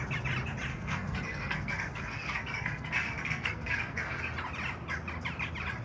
Jackdaws na CVUT
When leaving the building of the Technical University, Dejvice, one evening, we heard this group of Jackdaws squabbling in the trees.
10 December